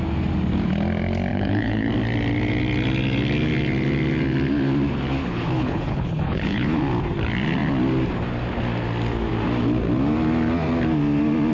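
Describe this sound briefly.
Onboard sound of a 450-class race quad's single-cylinder four-stroke engine, revving hard and dropping off again and again as it accelerates, shifts and slows around a motocross track.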